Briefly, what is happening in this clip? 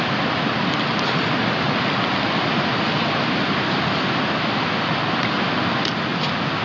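Fast mountain stream rushing, loud and steady.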